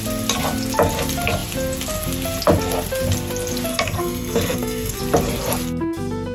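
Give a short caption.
Sliced garlic sizzling in hot olive oil in a nonstick frying pan, stirred with a wooden spatula.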